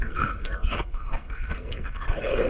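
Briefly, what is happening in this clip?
Close-miked biting and crunching of frozen ice in the mouth.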